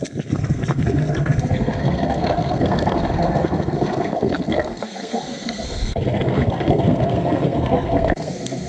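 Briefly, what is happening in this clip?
Muffled underwater rushing and bubbling heard through a GoPro's waterproof housing during a scuba dive. The sound is steady but shifts abruptly several times.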